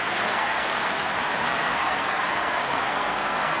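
Steady city street traffic noise: an even hiss of passing cars, with a car driving past close by.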